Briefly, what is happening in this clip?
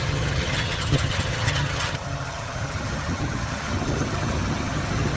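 Tractor engines working in a field: a tractor pulling a cultivator over dry soil, with a few knocks from the implement.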